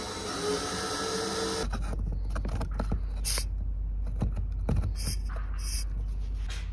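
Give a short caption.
Hand work on the wooden door frame of a barrel sauna with a caulking gun: scattered light clicks and taps over a steady low hum.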